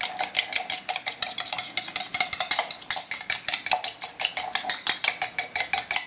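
Steel spoon beating eggs in a small stainless steel bowl, clinking against the sides in quick, even strokes, several a second, with the bowl ringing faintly.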